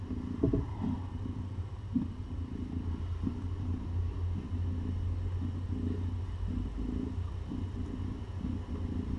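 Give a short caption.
Mother cat purring steadily while nursing her kittens.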